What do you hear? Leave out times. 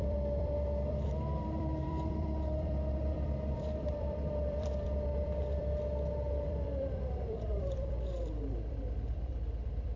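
Doosan DX140 hydraulic excavator's diesel engine and hydraulic drive running under load while it tracks over a steep slope in a travel-power test, with a low rumble and a steady whine.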